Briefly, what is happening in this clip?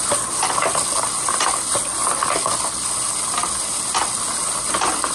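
Water rushing steadily down a run of rain gutters, with wooden balls knocking and splashing at irregular moments as they roll and drop through the channels.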